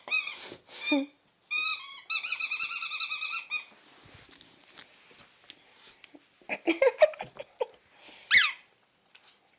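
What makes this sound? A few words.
squeaky toy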